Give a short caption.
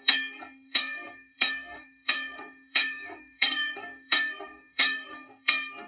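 Union Switch & Signal (US&S) teardrop electromechanical railroad crossing bell ringing.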